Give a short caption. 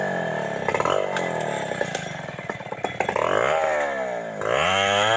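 Two-stroke chainsaw cutting the limbs off a felled bendo tree.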